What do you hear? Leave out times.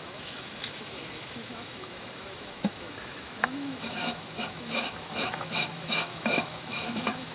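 A steady high-pitched insect chorus.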